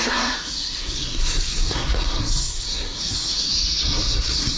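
Outdoor background noise with a low rumble on the microphone. From about a second in there is a faint, rapid, high-pitched ticking.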